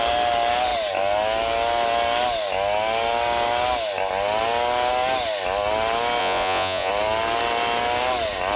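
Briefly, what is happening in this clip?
Stihl 070 two-stroke chainsaw ripping along a log.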